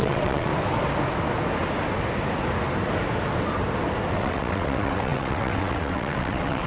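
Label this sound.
vehicle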